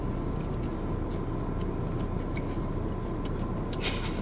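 Steady low rumble of an idling car heard inside the cabin, with a faint steady whine above it. Over it come a few soft clicks of chewing, a small cluster of them near the end.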